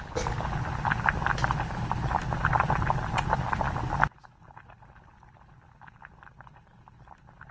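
Water boiling in an aluminium saucepan with eggs in it, a dense bubbling crackle. About halfway through it cuts off suddenly to a faint scatter of ticks.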